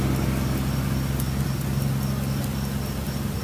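Pause between spoken passages: a steady low hum and background noise of the recording, with a faint steady high tone above it.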